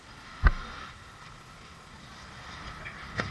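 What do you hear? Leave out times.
Handling noise from the plastic housing and parts of a disassembled JBL Boombox being moved about on a bench, with a few sharp knocks.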